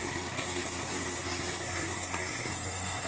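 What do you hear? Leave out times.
Diesel engine of a Dresser TD-15C crawler dozer idling steadily.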